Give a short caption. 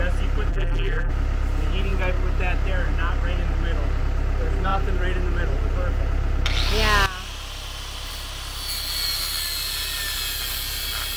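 Heavy equipment engine running steadily with a low drone.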